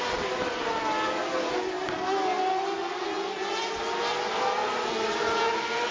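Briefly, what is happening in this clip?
Winged sprint cars racing on a dirt oval, their V8 engines running continuously, the pitch rising and falling over and over as the cars go through the turns and down the straights.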